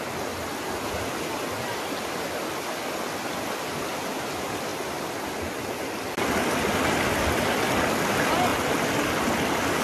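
Shallow mountain river rushing over stones, a steady hiss of water that jumps louder a little past halfway through.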